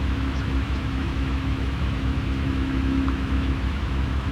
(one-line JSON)
{"title": "Havelberg, Germany - ein motorboot faehrt vorbei", "date": "2016-09-11 16:05:00", "latitude": "52.80", "longitude": "12.20", "altitude": "26", "timezone": "Europe/Berlin"}